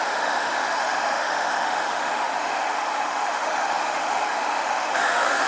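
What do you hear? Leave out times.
Handheld hot-air blower running steadily: an even rush of air over a constant hum. It is warming Sno-Seal wax so that the wax melts into the leather of work gloves.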